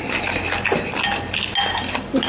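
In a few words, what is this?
noodle slurping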